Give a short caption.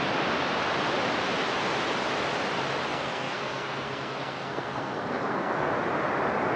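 Ocean surf breaking and washing up a sandy beach.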